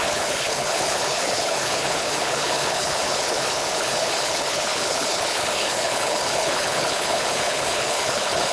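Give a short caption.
Loud, steady rushing noise of a tractor-drawn tobacco ridging and film-mulching implement at work, heard from a camera mounted on the machine.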